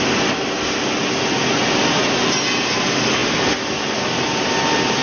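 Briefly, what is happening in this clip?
Yow Cherng YC-TF2 single-sided cutting, boring and moulding machine running and cutting wood pieces, a steady noisy machining sound with a few held tones.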